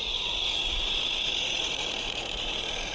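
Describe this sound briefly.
Regner Vincent and Lumberjack live steam garden-railway locomotives running double-headed, with a steady hiss and the rolling noise of the train on the track.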